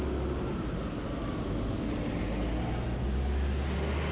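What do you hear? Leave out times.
Continuous road and traffic noise heard from a bicycle on a city street.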